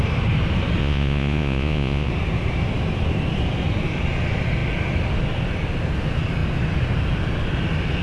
MSP Spotters Park - 30L Operations from the Spotters Park July 4, 2022
A nice warm summer Independence Day evening at the Minneapolis/St Paul International Airport Spotters Park. Planes were landing and taking off on 30L (The close runway) 30R and takeoffs on 17 at the time.
4 July 2022, 19:54